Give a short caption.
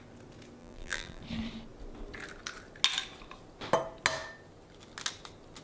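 Hen's eggs being cracked open by hand over a ceramic mixing bowl: a scattering of short, sharp shell cracks and clicks.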